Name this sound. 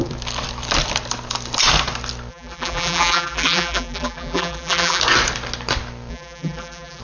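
plastic film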